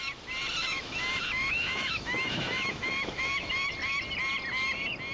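Fledgling peregrine falcons calling impatiently for food: a rapid run of short, harsh, repeated calls, about three a second.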